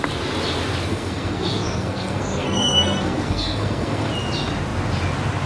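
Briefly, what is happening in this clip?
Small birds chirping in many short, scattered calls over a steady low background hum.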